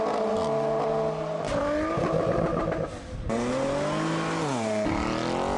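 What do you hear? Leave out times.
Modified performance car engines accelerating hard one after another, revving up and dropping back through gear changes.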